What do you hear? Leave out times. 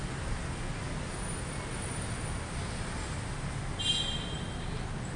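Busy city road traffic: a steady mix of cars, buses and motorcycles.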